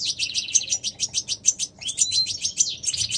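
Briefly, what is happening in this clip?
Young European goldfinches begging to be fed by the parent bird: a fast, nearly continuous string of high chirping calls, broken by short pauses and mixed with rising and falling swooping notes.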